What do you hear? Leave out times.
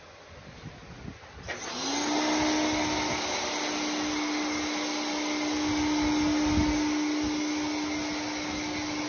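Pressure washer running.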